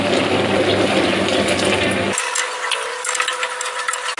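Coconut milk being poured into a hot aluminium pot of cooked chillies, onion and galangal, with steady sizzling and pouring. About halfway the sound changes abruptly to a wooden spatula stirring the pot, with scrapes and light knocks against the metal.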